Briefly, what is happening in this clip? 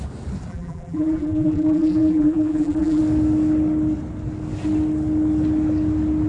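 Ship's horn sounding two long, steady blasts with a short gap between them, the signal of a ship about to leave port.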